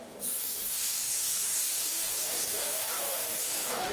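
Aerosol party snow-spray can hissing in one long, steady spray that starts about half a second in, with voices under it near the end.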